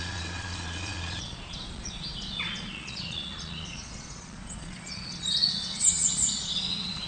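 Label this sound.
bird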